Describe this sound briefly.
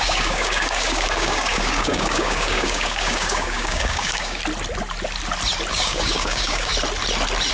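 Small waves lapping and splashing against a rock breakwater at the water's edge.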